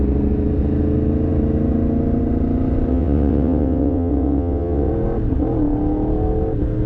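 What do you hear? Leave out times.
Yamaha R1M's crossplane inline-four accelerating hard.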